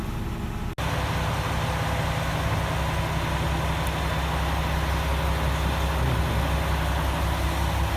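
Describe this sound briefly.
Diesel railcar engines idling steadily with a low drone, in three cut-together stretches.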